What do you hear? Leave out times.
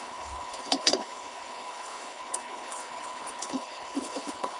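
Scattered clicks, knocks and squishes of food preparation: seafood and utensils handled on a work surface.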